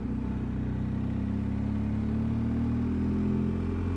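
BMW R1250 motorcycle's boxer twin engine running at low town speed, its pitch rising gently partway through as the bike accelerates, then holding steady.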